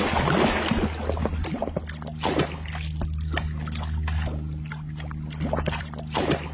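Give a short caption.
Water splashing and sloshing in irregular bursts as a hooked fish thrashes at the surface against a bent rod.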